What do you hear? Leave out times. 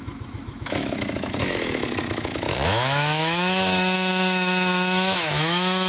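STIHL two-stroke chainsaw idling.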